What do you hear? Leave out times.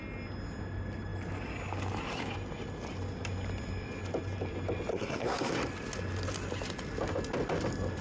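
Traxxas TRX-4 scale RC crawler driving over rock, its tyres and chassis knocking and scraping on stone.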